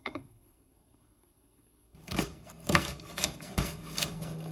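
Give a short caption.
Chef's knife chopping kimchi on a cutting board.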